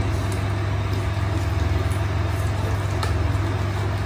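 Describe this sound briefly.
A steady low hum with no change in pitch or level, and a few faint clicks.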